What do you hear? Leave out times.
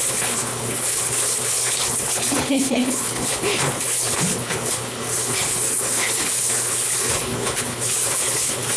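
Water spraying steadily from a handheld shower head into a bathtub and over a wet husky puppy, with scattered splashes.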